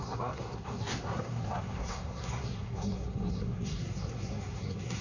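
Labrador retrievers making faint, scattered whines and short yips over a steady low background noise.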